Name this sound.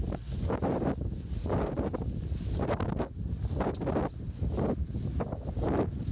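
footsteps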